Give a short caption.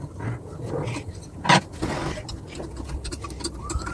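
A 14 mm metal spanner clicking and scraping on the pump's nuts and bolts as they are undone by hand.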